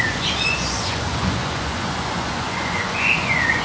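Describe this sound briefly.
Small birds chirping now and then.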